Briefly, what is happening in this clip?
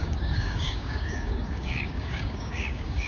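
Wild birds calling around a pond.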